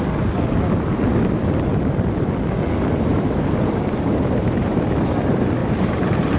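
Bell UH-1Y Venom helicopter hovering low, its rotor and turbine engines running steadily and loudly.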